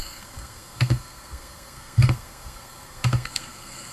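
Separate clicks of a computer mouse and keyboard, about five of them, roughly one a second, as a form is filled in by clicking through its fields and a drop-down list.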